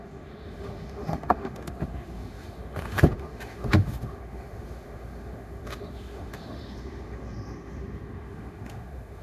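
Rear door of a Peugeot 3008 being unlatched and opened: a few light clicks, then two loud clunks under a second apart about three seconds in, over a steady low rumble.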